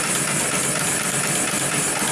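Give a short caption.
Hightex GLK700-6040 automatic programmable pattern sewing machine stitching at high speed, a rapid even needle rhythm.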